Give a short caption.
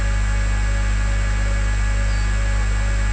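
Steady electrical mains hum: a strong low drone with several fixed higher tones above it. It does not change throughout.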